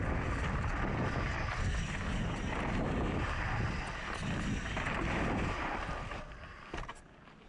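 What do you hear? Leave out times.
Wind rushing over a helmet camera's microphone, mixed with mountain-bike tyre and frame rattle, as the bike rolls fast down a rocky dirt in-run.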